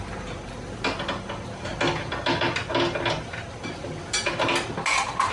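Clicking and light clatter of multimeter test leads and their clips being unhooked from a riding mower's battery terminals and gathered up. The loudest knock comes about four and a half seconds in.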